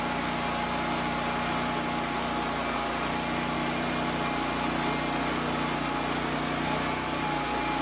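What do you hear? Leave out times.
Portable band sawmill running: its engine drones at a steady speed under a constant high whine, with no change in pitch or level.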